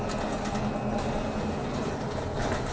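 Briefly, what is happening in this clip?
Trolleybus in motion, heard from inside: a steady low hum and road noise with a faint electric motor whine, and scattered clicks and rattles.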